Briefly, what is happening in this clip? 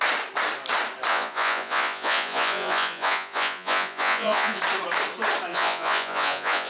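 A room full of people clapping together in a steady rhythm, with a few voices over it.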